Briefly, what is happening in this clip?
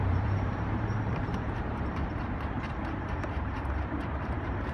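Steady outdoor background noise with a low hum, over which come faint light clicks of small metal parts as a nut is threaded by hand onto the ball stud of a hood lift strut bracket.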